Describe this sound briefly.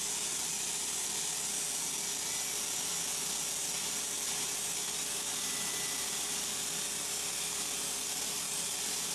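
Corded angle grinder with a flap disc sanding a steel welding table top to grind off weld spatter.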